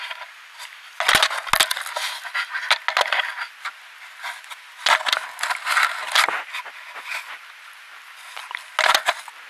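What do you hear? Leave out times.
Brown bear nosing and pawing at the trail camera, the housing knocked and scraped right at the microphone.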